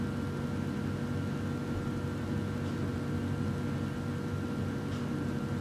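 Steady room tone: a low electrical hum and hiss with a faint constant whine, and no speech.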